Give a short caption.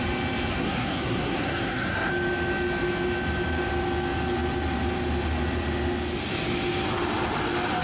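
Steady hum of a powered-up CNC vertical machining center standing idle, with several held tones over a noisy background.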